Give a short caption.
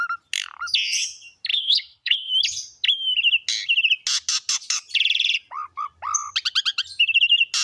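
Asian pied starling (jalak suren) singing nonstop in a long, varied run of whistles, fast rattling trills and harsher notes, with only brief pauses.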